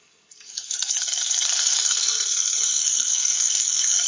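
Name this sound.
sewing machine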